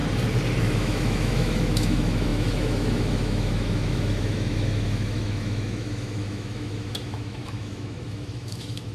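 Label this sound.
engine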